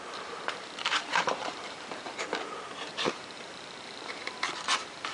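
Foam-board model airplane parts being handled and moved: irregular light clicks and crackles of foam, the loudest about a second in.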